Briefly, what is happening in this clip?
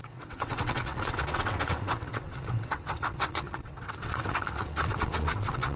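Chef's knife slicing red onions on a wooden cutting board.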